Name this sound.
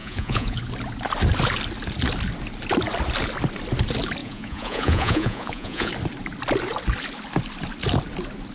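water lapping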